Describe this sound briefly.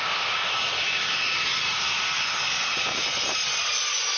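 Jet airliner engines on a low approach passing overhead: a loud, steady rush of engine noise with high whines that slowly fall in pitch.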